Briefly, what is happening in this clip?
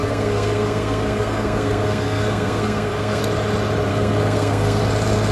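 Caterpillar D6R crawler bulldozer's diesel engine running steadily as the dozer works, a low even drone.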